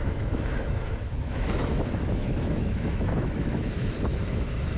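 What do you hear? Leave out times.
Wind buffeting the microphone while riding a mountain bike along a dirt trail: a steady, heavy rumble with frequent knocks and rattles from the bike over bumps.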